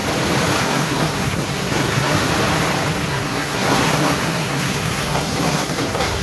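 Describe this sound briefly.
PET bottle crushing machinery running: a steady rushing, grinding noise from a wet plastic-bottle crusher fed with bottles and water, and a screw conveyor churning crushed flakes through water.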